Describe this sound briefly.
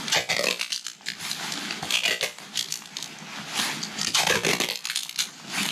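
Tape being pulled off the roll in a series of irregular rips and crackles and wrapped round a pack strap, with handling rustle in between.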